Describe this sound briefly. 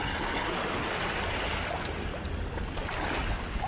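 Sea waves breaking and washing on the shore.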